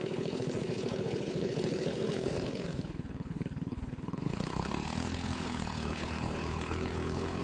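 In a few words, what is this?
mini bike engine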